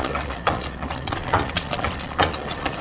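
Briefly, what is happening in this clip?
Wooden spoon stirring a bubbling mixture of cornstarch and sugar syrup for Turkish delight in a pot, heard as faint, irregular small clicks and pops.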